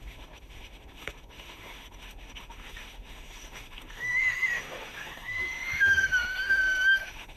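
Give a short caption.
Footsteps clicking over rocks in a shallow creek, with a faint trickle of water.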